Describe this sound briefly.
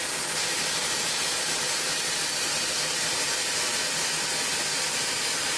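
Glassworking hand torch flame hissing steadily as it heats glass.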